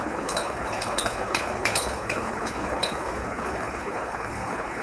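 A spoon clinking and tapping lightly against a container, about ten small clicks in the first three seconds as pickle is added to a pot of lentils. A steady low hum runs underneath.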